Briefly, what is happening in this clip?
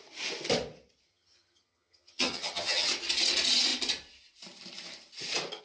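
Kitchen work sounds.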